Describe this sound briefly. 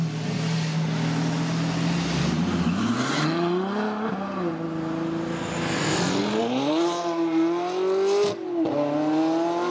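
Loud supercar engines revving and accelerating in a string of clips, the pitch climbing and dropping again and again.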